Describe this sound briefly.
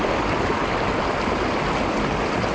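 Shallow stream running fast over rocks and riffles, a steady rush of water.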